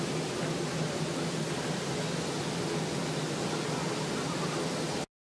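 Steady rushing hiss with a low hum from workshop air extraction running, cutting off suddenly near the end.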